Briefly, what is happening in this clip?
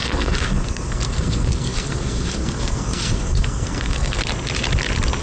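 Plastic zip-top bag crinkling and rustling in irregular crackles as raw fish fillets are slid into it and the bag is handled, over a steady low rumble.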